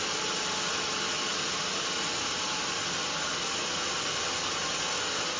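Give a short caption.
Band sawmill running with a steady hiss, its thin band blade sawing lengthwise along a mahogany log.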